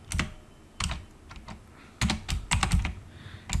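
Typing on a computer keyboard: scattered single keystrokes, with a quick run of several keys a little past the middle.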